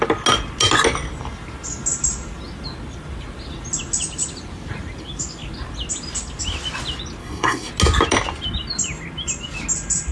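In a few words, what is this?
spoon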